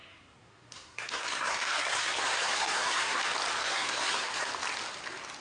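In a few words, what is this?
applause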